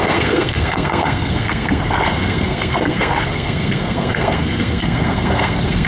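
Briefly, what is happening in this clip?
Footsteps wading through a flooded rice paddy.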